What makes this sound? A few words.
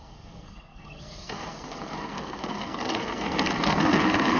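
model airplane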